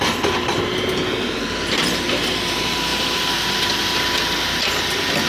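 Excavator diesel engine running steadily with a faint steady whine, and scattered knocks and clanks, the biggest cluster about four and a half seconds in.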